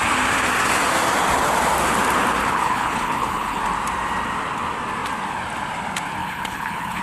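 Roadside traffic noise: a motor vehicle passes close by, loudest in the first two seconds, then fades to a lower steady hum of traffic.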